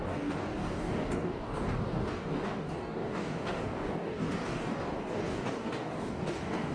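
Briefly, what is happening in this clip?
R46 subway train pulling out of the station.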